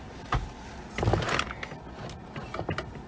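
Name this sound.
jewelry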